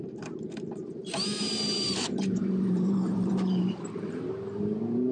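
Cordless drill/driver running in bursts as it drives a screw into the sheet-metal mounting strap of an AC capacitor. The motor's pitch rises and falls with the trigger, with a brief harsh high-pitched burst about a second in.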